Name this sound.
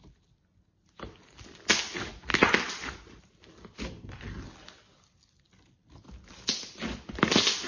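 slime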